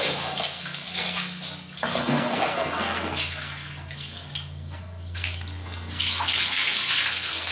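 Water poured from a plastic dipper over a person and splashing onto a concrete floor, pour after pour, as in a bucket bath. The loudest splash starts suddenly about two seconds in, with another long pour near the end, over a steady low hum.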